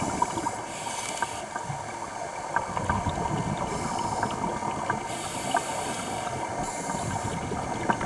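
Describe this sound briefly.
Underwater noise: a steady crackle of many small clicks, with short bursts of hiss such as a diver's exhaled bubbles.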